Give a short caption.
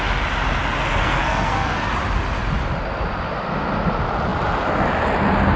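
City street traffic: cars passing one after another, each swelling and fading, over a steady low rumble of wind on the microphone.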